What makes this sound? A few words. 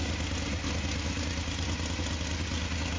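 car engine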